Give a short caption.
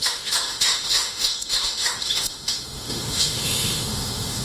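Irregular sharp clicks and knocks over a steady high hiss, with no speech.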